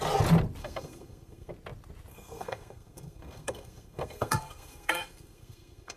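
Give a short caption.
Hands working at a trolley's wheel hub and metal stand: scattered clicks and knocks of metal parts.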